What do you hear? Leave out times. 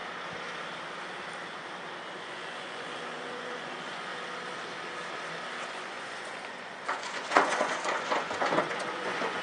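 Heavy diesel engines of a Volvo EC700B LC crawler excavator and a dump truck running steadily at a distance.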